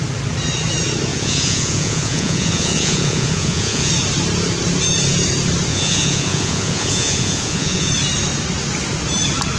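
Steady low engine-like hum, with a short high chirping call repeating about once a second over it.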